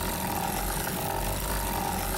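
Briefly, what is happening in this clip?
Foster Victoria vintage circular sock machine being hand-cranked continuously, its latch needles working up and down in the ribber and cylinder as it knits ribbing: a steady, evenly repeating mechanical sound.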